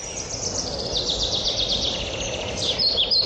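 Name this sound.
bird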